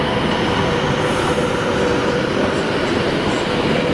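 A train moving along the track, a steady rumble with a faint steady whine over it.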